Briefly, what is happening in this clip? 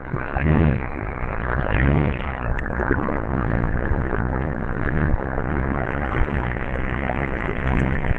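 Sea water rushing and splashing close around a surfboard moving through the water, heard from a waterproof action camera at the water surface, with a few sharper splashes against it.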